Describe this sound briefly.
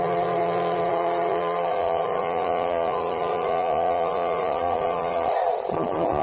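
Chainsaw running hard as it cuts into a large tree trunk.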